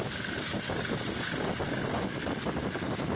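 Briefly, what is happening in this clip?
A vehicle's engine running with wind buffeting the microphone, riding along a road in an open vehicle. The noise is steady and loud.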